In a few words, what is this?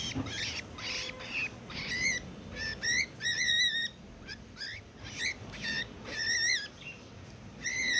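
cockatiel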